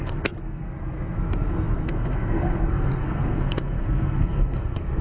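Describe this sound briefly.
Car driving, heard from inside the cabin: a steady low rumble of engine and tyre noise.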